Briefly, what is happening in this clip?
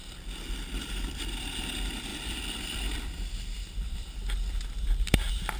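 Snowboard sliding and carving over packed snow, with wind buffeting a pole-mounted GoPro's microphone: a steady rushing noise over a low rumble that drops away briefly a few times.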